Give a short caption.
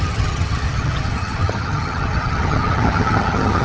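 Road traffic: a car driving past.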